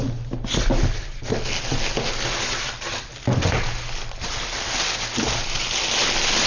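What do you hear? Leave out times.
A cardboard trading-card box being torn open and the crinkly plastic wrapping inside it handled.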